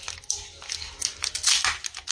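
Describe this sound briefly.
Foil Pokémon booster pack being torn open and crinkled by hand.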